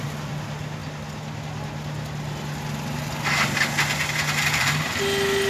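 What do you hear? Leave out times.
Street traffic in a jam.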